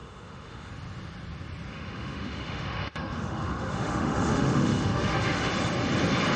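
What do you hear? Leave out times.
Airbus A319's CFM56 turbofan jet engines running as the airliner lands and rolls out along the runway.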